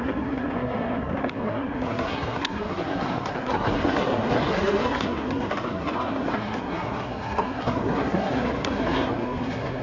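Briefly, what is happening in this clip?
Bus heard from inside while driving: the engine hums steadily and shifts pitch a few times as it changes speed, over a constant rumble of road noise, with scattered rattles and knocks from the bodywork.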